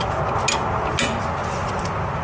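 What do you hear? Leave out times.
A hand wrench clinking on the rusted wheel cylinder bolts of a rear drum brake backing plate as they are loosened.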